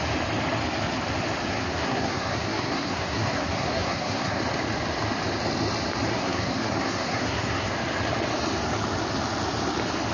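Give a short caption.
Creek water pouring over a small drop into a pool, a steady rushing with no pauses.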